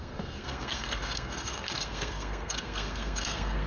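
Scissors cutting West of England cloth, a run of short crisp snips as the covering on a convertible hood bow is trimmed, with one sharper click near the end.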